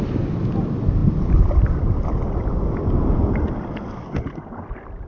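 Outdoor wind and water ambience: wind rumbling on the microphone over a noisy wash of water, with a few faint small knocks, fading out over the last couple of seconds.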